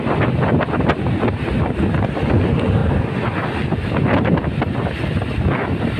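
Wind buffeting the microphone, mixed with the rumble of an intercity passenger train passing close by. A steady loud roar with irregular crackles.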